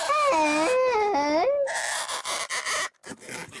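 Latex modelling balloons squeaking and rubbing as a felt-tip marker is drawn across them, with one long wavering squeal in the middle.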